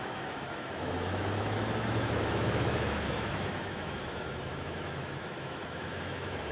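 Large wheel loader's diesel engine running steadily, a low hum over a wash of machine noise that grows slightly louder about half a second in.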